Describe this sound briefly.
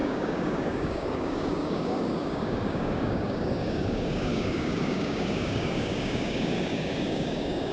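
Steady, loud rushing noise with no words, holding even throughout: outdoor wind and moving water.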